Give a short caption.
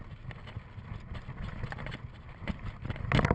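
Mountain bike riding over a rough dirt trail: a constant clatter of short clicks and knocks from the bike jolting over bumps.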